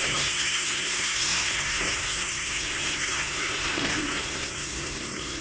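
Marinated chicken pieces sizzling in a hot, oiled ridged grill pan, the sizzle slowly dying down as the meat settles.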